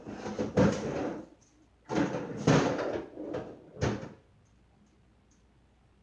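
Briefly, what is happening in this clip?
Someone rummaging in an open refrigerator: a run of knocks, clunks and rattles as containers on the shelves are moved.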